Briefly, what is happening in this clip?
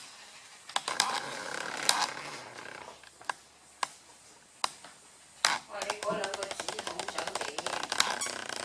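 Dogs moving on a wooden floor with scattered sharp clicks and scuffles.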